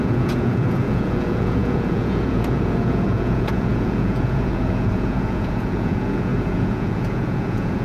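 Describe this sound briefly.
Inside the cabin of a 2017 Tata Tigor being driven in traffic: steady engine and road noise.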